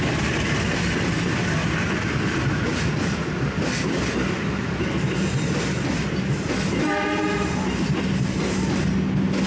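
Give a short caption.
A passenger train's coaches rolling past close by, the wheels clattering over rail joints and points with a steady rumble.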